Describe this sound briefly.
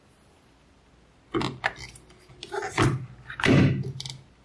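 Small magnetic metal balls clicking and snapping together as they are pressed into rows and slabs by hand. Between the single clicks come longer stretches of dense rattling as clusters of balls shift against each other.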